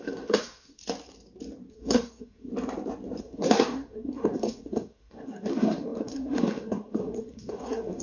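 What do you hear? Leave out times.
Crenova plastic magnetic building tiles clicking as they snap together and clattering against a wooden table, in many quick irregular clicks and knocks.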